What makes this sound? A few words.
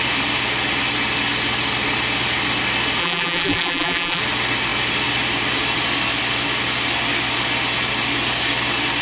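blender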